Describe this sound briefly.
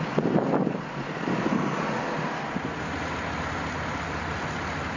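Mercedes-Benz Unimog fire truck's diesel engine idling steadily.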